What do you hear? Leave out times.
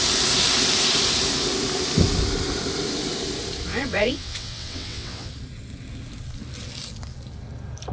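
Vegetables sizzling in an oiled frying pan on a camp stove, stirred with tongs.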